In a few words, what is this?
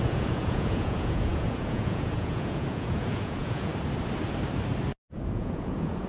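ocean surf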